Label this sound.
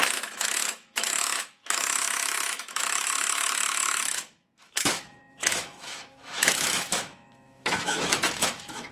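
impact wrench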